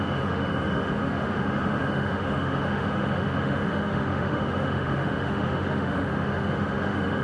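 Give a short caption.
Rotax 912 flat-four engine and propeller of a BushCaddy R-80 floatplane, heard from inside the cockpit, running steadily on a low approach over water.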